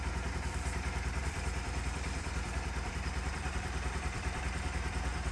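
Bajaj Pulsar NS200's single-cylinder engine idling steadily with a fast even pulse, cutting in abruptly at the start.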